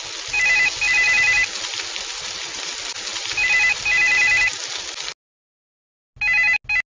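Landline telephone ringing in the British double-ring pattern: three double rings about three seconds apart. The first two sound over a steady hiss that cuts off suddenly about five seconds in.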